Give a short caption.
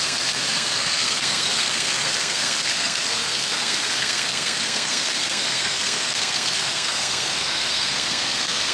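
Heavy rain falling steadily on wet ground, a constant hiss of downpour.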